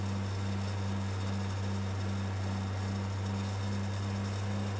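Steady low machine hum with a slightly higher tone pulsing evenly, about two to three times a second, over a faint hiss.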